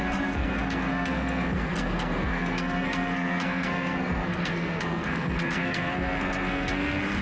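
Ski-Doo Renegade 600 EFI two-stroke snowmobile engine running at a steady cruise, heard from the rider's seat, with rushing wind and many short sharp clicks over it.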